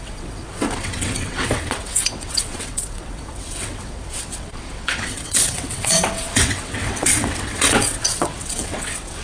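Scattered light clinks and knocks of small hard objects being handled on a workbench, coming more often in the second half.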